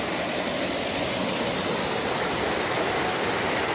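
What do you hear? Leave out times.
Water gushing from spouts into a stone bathing tank.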